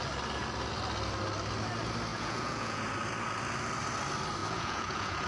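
Diesel engines of several Belarus tractors running steadily as the tractors push earth with their front blades.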